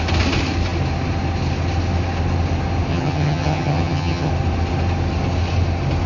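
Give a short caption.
Dennis Dart SLF bus's Cummins diesel engine running at a steady pitch, heard from inside the bus, with a low drone and a few brief rattles.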